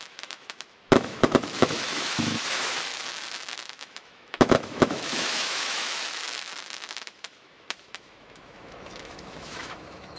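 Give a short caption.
Consumer firework battery going off.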